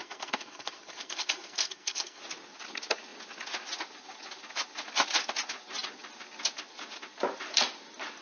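Hands patting and smushing sticky scone dough flat on a parchment-lined baking sheet: a run of soft, irregular pats and slaps.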